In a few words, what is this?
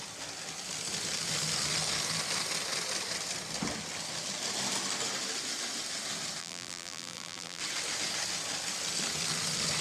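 toy train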